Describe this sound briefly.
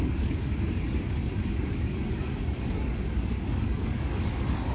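Freight train of covered hopper cars rolling past, a steady rumble of wheels on rail.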